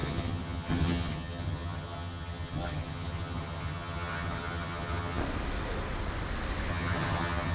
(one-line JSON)
{"date": "2020-07-22 16:52:00", "description": "\"It’s five o’clock on Wednesday with bells and post-carding in the time of COVID19\" Soundwalk\nChapter CXIX of Ascolto il tuo cuore, città. I listen to your heart, city\nWednesday, July 22th 2020. San Salvario district Turin, walking to Corso Vittorio Emanuele II and back, four months and twelve days after the first soundwalk during the night of closure by the law of all the public places due to the epidemic of COVID19.\nStart at 4:52 p.m. end at 5 :19 p.m. duration of recording 29’13”\nAs binaural recording is suggested headphones listening.\nThe entire path is associated with a synchronized GPS track recorded in the (kmz, kml, gpx) files downloadable here:\nGo to similar Chapters n. 35, 45, 90, 118", "latitude": "45.06", "longitude": "7.69", "altitude": "239", "timezone": "Europe/Rome"}